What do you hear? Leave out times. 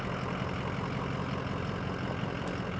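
Ford F-250's 7.3 Powerstroke V8 turbo-diesel running steadily at low speed as the truck creeps forward. The owners believe the engine is shot, with metal throughout it.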